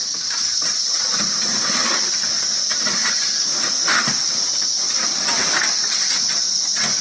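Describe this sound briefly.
Steady high-pitched drone of insects, over an uneven rustle of wind and prayer flags flapping.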